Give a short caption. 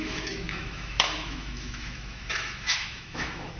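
Scattered clicks, knocks and clinks of tools and parts being handled: a cordless drill picked up and a bracket set against the door's side frame. No drill motor runs.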